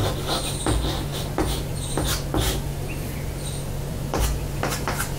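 Chalk writing on a chalkboard: irregular short taps and scratches of chalk strokes.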